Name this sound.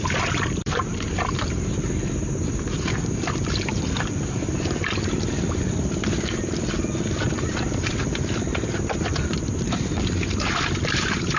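mud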